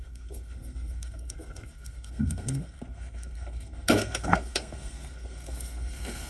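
Wires and small plastic plug connectors handled by hand: faint rustling and scattered clicks, with a quick cluster of sharp clicks about four seconds in, over a steady low hum. A brief low murmur about two and a half seconds in.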